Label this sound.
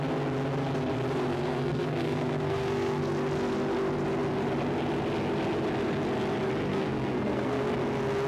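speedboat engine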